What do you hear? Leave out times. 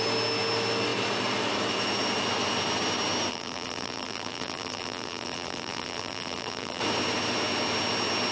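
Samsung WF8804RPA washing machine in its final spin at 800 rpm, the load balanced: a steady high motor whine over the noise of the spinning drum.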